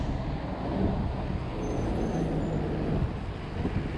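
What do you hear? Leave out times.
Heavy road traffic heard from a bicycle in the lane: the engines of a city bus and trucks running close by, over steady tyre and road noise.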